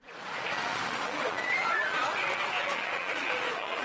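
Street ambience: several people talking over one another, with a steady wash of traffic noise behind them.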